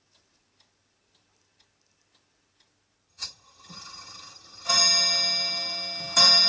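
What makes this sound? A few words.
wall clock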